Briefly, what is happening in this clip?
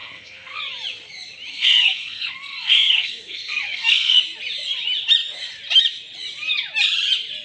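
A chorus of many caged birds chirping, chattering and squawking over each other, with many short arching calls.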